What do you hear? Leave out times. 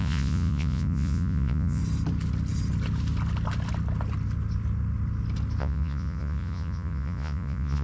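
Boat motor running at a steady speed, a low even hum with a few small clicks and knocks over it.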